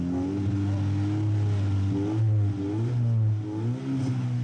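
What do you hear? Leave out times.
Race car engine.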